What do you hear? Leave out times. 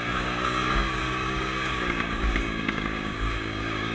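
Dirt bike engine running as the bike rides along a rutted dirt track, its pitch stepping up and down several times with throttle and gear changes. Occasional sharp knocks come from the bike jolting over ruts.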